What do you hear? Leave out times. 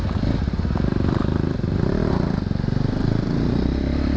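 Motorcycle engine running steadily while the bike is ridden off-road over rough ground.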